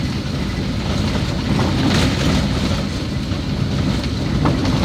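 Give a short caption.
Steady rumble and rattle of a vehicle driving over a rough, unpaved, not yet compacted road, heard from inside the cabin, with occasional sharp knocks.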